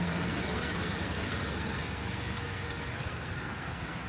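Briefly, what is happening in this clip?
Wet-street traffic in the rain.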